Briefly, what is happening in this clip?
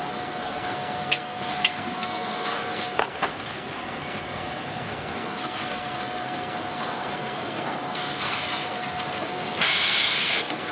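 Industrial steam iron pressing a coat: short bursts of steam hiss, three of them, over a steady rushing hiss from the pressing equipment, with a faint steady whine.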